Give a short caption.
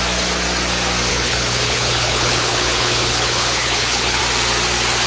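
Steady electrical hum with an even hiss from the fish room's running equipment, such as the aquarium pumps and filtration. There is no change in level throughout.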